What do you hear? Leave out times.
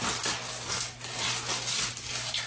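Plastic-gloved hands squeezing lemon over raw pork ribs and rubbing it in on a foil-lined tray.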